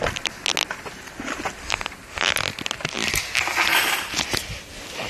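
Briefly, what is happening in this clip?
Irregular rustling, scraping and sharp knocks.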